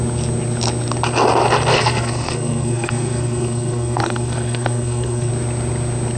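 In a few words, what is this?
raccoon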